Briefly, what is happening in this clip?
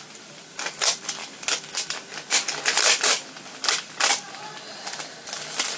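LanLan 4x4 puzzle cube being turned by hand: irregular plastic clicks of its layers as they rotate.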